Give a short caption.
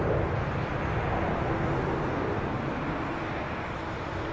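Jet airliner engine noise.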